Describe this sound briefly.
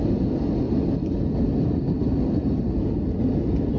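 Steady airliner cabin noise: the even rumble of jet engines and rushing air heard from inside the passenger cabin, with a faint low hum that fades and returns.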